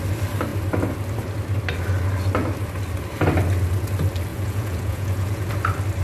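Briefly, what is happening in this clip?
Wooden spatula stirring rice and chopped tomato in a nonstick pan, with scattered scrapes and taps against the pan, over the steady sizzle of the rice simmering in its liquid. A low steady hum runs underneath.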